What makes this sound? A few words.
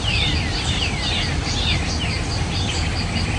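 birds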